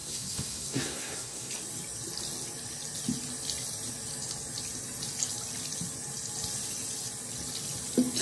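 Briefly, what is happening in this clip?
Bathroom faucet running steadily into a sink, with a few brief splashes as water is cupped onto a face to rinse off soap lather.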